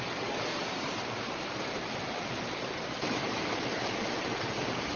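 Running water rushing steadily, growing louder about three seconds in.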